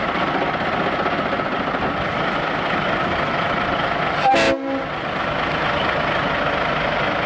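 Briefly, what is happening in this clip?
Kenworth W900 semi tractor's diesel engine idling steadily just after starting.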